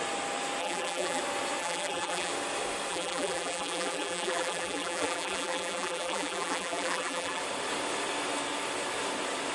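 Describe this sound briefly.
Bokö milling machine running under power: a steady motor and gearbox whir with several humming tones in it, their pitch shifting a couple of times.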